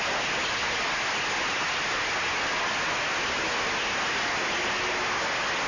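Loud, steady static hiss in the recording, an even noise that covers everything else.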